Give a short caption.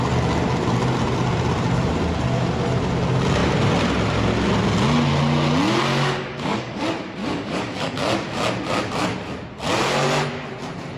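Monster truck engine running hard and steady.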